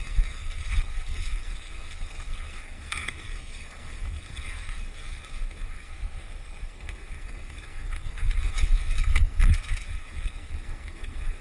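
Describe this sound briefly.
Mountain bike rolling fast down a dirt trail, heard from a helmet-mounted camera: a steady low wind rumble on the microphone with the bike rattling, broken by a few sharp knocks.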